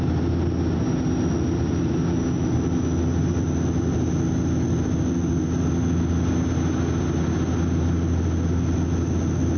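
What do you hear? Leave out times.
Cabin noise of a DHC-8 Q400 turboprop airliner in flight: the steady drone of its propellers and engines heard from inside the cabin.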